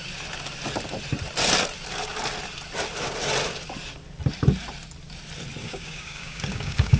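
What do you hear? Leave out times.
Handling noise aboard a small fishing boat: scattered knocks and scrapes against the boat, a few short bursts of noise, over a low steady hum.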